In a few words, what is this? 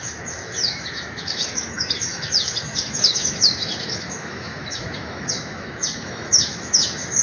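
bird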